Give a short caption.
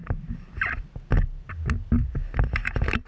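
Close handling noise on the camera.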